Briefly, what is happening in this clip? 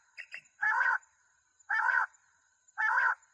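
Recorded quail calls played through a battery-powered quail caller's loudspeaker.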